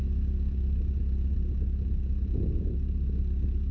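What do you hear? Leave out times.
Nissan 240SX engine idling through a Top Speed cat-back exhaust with its silencer fitted.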